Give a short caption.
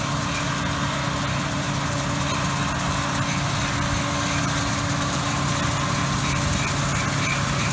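John Deere combine harvester running steadily while it cuts wheat, a droning engine hum with a noisy whir over it, growing slowly louder as the machine comes closer.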